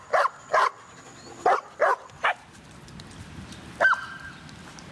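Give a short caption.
A dog barking repeatedly.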